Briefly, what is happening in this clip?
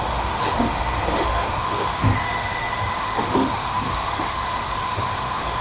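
Steady whirring hiss of a running fan, with a faint, even high whine.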